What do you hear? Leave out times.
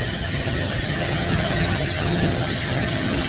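Small motorboat's engine running steadily under way.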